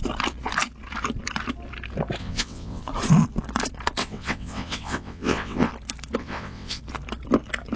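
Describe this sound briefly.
Close-miked eating of spicy stir-fried Buldak chicken drumsticks: biting, tearing and chewing the saucy meat, a dense run of short crunchy clicks and mouth sounds.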